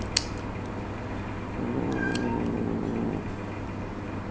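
A tabby cat meowing in a drawn-out, wavering complaint during a claw trim, a sign of the cat's dislike and fear of having its nails cut. Two sharp clicks of the pet nail clippers come, one near the start and one near the end.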